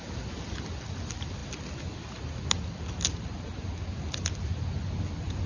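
Striped skunk eating peanuts and seeds from a plate: soft chewing and crunching, with a few sharp cracks in the middle as nuts break.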